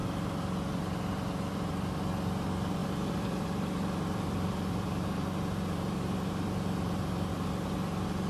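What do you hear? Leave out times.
Cessna 150's Continental O-200 four-cylinder engine and propeller droning steadily in cruise flight, heard from inside the cabin as a loud, even low hum with airflow noise over it.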